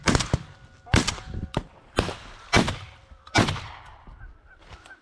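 Shotgun fire: five shots in quick succession, roughly a second apart, each echoing briefly. After the shooting stops, geese honk faintly.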